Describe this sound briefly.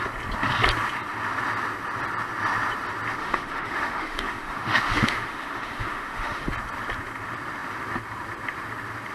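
Riding noise of a mountain bike descending a dirt singletrack, picked up by the rider's action camera: a steady rush of wind and trail rumble, with a few sharp knocks from bumps.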